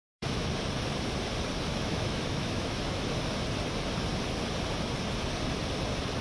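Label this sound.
noise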